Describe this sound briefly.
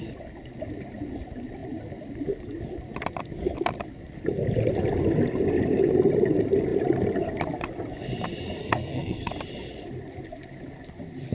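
Scuba regulator breathing heard underwater.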